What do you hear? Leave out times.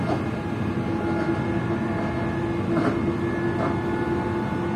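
A passenger train carriage at speed, heard from inside: a steady rumble of the wheels on the rails with a constant droning tone, and now and then a brief sharp click from the track.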